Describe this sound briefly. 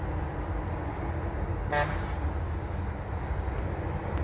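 Steady low rumble of distant road traffic.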